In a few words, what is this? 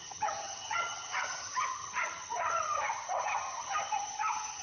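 dog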